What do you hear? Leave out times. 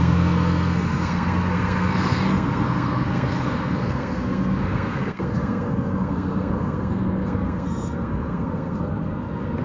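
Vehicle engine noise over a steady outdoor hum.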